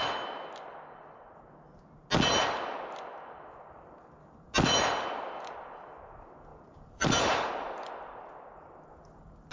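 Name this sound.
revolver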